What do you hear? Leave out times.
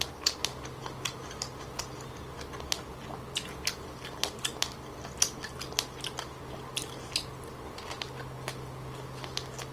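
Close-miked chewing of a chả cuốn, a roll of fish cake, duck egg and fresh greens in thick rice paper: many small wet clicks and smacks of the mouth, irregular and continuous, over a steady low hum.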